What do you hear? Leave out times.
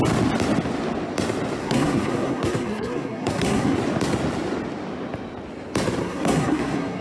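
Aerial firework shells bursting in a steady barrage close to the launch site.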